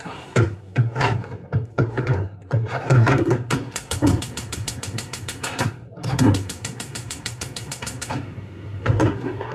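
Gas stove's electric igniter clicking rapidly, about ten clicks a second, in two runs of about two seconds each as the burner knob is turned to light it. A few irregular knocks and clatters come before it.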